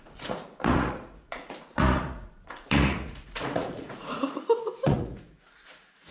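Sledgehammer blows against a saw-cut section of brick wall, several heavy strikes about a second apart, each with a short ring after it. The blows are knocking the cut-out section loose to open a new doorway.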